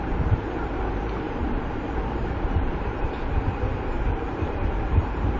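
Steady low rumble with an even hiss over it: background room noise picked up by the microphone, with no distinct events.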